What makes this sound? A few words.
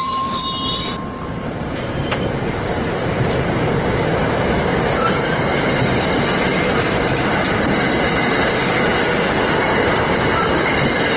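train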